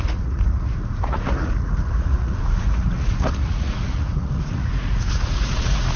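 Wind noise buffeting an action-camera microphone, a steady low rumble, with a few scattered footsteps on the lakeside path. One sharp click about half a second in is the loudest sound.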